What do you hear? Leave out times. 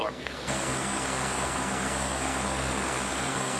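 Four Allison 501 turboprop engines of the Aero Spacelines Super Guppy Turbine running on the ground: a steady high turbine whine over a propeller drone.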